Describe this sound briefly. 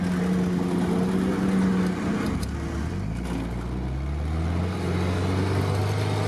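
Off-road vehicle's engine heard from inside the cab while driving through mud.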